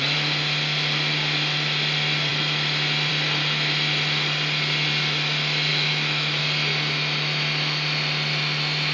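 Ambulance van's engine revving up and held at high revs for about nine seconds, its drive wheels spinning in the snow as it is stuck and being pushed, with a steady hiss over the engine note; the revs drop near the end.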